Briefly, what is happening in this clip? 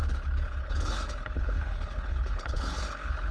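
Dirt bike engines running as the bikes ride slowly, with heavy wind rumble on the microphone.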